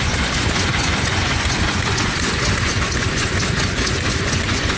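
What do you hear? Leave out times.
YOSHIDA Type D 2.5 hp single-cylinder stationary farm engine running steadily, belt-driving a straw rope making machine.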